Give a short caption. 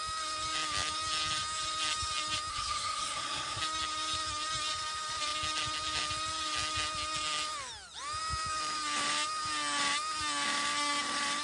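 Handheld rotary tool with a ball-shaped burr grinding a pine knot, a steady high whine.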